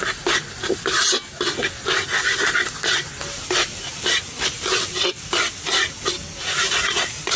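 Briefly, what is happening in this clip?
Food being stirred in a hot pan of oil: repeated scraping and knocking strokes of the stirring utensil against the pan over a sizzle.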